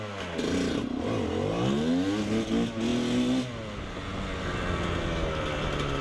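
Dirt bike engine revving as the bike is ridden along, its pitch climbing and falling with the throttle, dropping sharply about three seconds in and then climbing steadily again.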